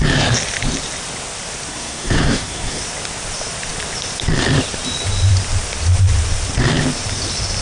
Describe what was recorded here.
contact microphones placed on the pontoon bridge